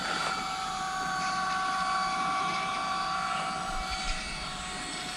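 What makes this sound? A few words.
RC plane motor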